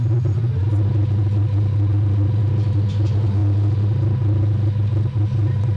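A loud, steady low mechanical rumble.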